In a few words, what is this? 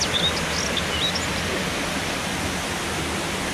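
outdoor ambience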